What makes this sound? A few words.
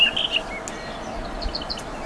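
bird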